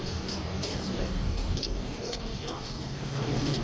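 Low steady hum of a Schindler elevator heard from inside the cab, with a sharp click near the end.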